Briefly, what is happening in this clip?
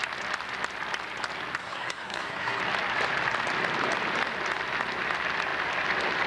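Large crowd applauding.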